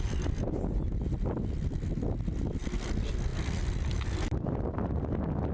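Wind buffeting a moving camera's microphone: a steady low rumble with hiss over it, the high hiss cutting away suddenly about four seconds in.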